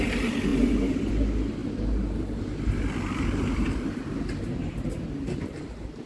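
City road traffic: cars passing close by with a deep, steady rumble and tyre noise, easing off over the last couple of seconds.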